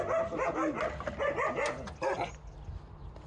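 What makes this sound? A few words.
dog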